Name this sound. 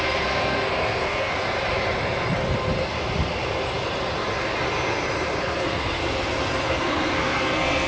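jet airliner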